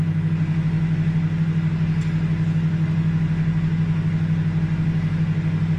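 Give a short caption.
Daewoo microwave oven running while heating: a steady low hum.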